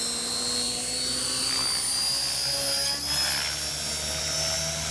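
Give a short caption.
Radio-controlled model helicopter spooling up.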